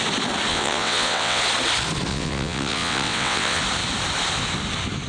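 Mitsubishi Triton pickup driving hard through deep mud and water. Its engine noise mixes with the churn and spray of its tyres, and wind buffets the microphone, all as one loud, steady rush.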